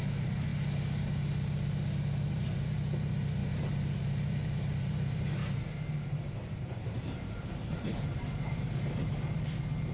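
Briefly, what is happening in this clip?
Diesel engine of a KiHa 48 railcar heard from inside the passenger cabin, running with a strong, steady low drone.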